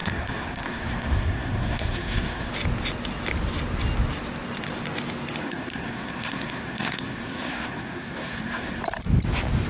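Small clicks and rattles of hands handling a plastic battery hose timer and PVC pipe fittings, with a short burst of sharper clicks about nine seconds in.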